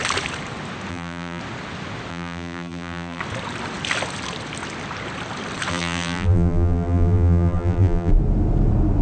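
A steady outdoor hiss with a few brief rustles and clatters, then about two-thirds of the way in, a sudden change to a louder, low, steady vehicle rumble.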